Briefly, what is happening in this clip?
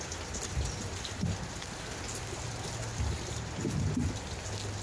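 Wind buffeting an outdoor microphone.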